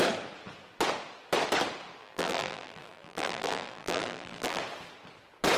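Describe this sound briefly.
A consumer fireworks battery (cake) firing shot after shot, each sharp bang trailing off.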